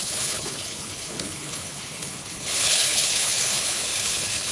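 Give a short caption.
Large stainless stockpot of chicken and pork-fat paitan stock at a hard rolling boil: steady bubbling and hiss with scattered small clicks.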